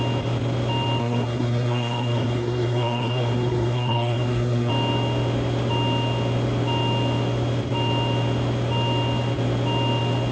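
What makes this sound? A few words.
patient monitor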